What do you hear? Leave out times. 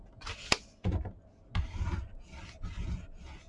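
Kraft cardstock handled on a cutting mat.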